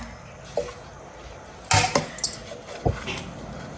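A metal spoon knocking against dishes while serving food from a steel pot: one sharp clink about two seconds in and a few fainter taps around it.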